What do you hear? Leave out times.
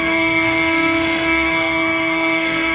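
HobbyKing Sky Eye R/C plane's electric motor and propeller whining at a steady pitch in flight, heard through the onboard camera with rushing wind noise.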